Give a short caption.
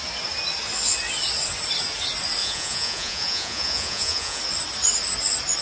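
Crickets chirping in a steady, high, continuous trill.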